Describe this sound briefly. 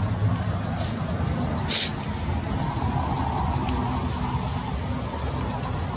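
Forest ambience: a steady, high-pitched insect buzz, with a few short chirps and four sharp clicks.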